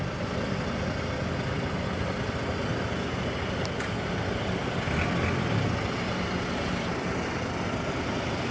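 Diesel engine of a Volvo crane truck running as the truck creeps forward at low speed, a steady low rumble that swells a little about halfway through.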